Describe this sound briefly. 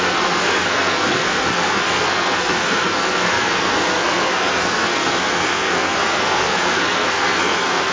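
EMD GP40WH-2 diesel locomotive running steadily while its train stands still: a loud, even rumble and hiss that does not change.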